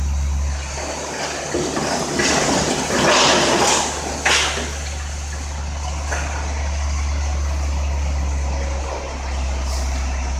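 FAW tipper truck's diesel engine running steadily while its telescopic hydraulic cylinder holds the body raised. Loose rubble slides and pours out of the tilted bed, heaviest between about two and five seconds in.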